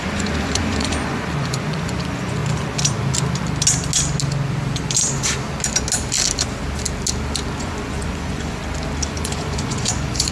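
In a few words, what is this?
socket ratchet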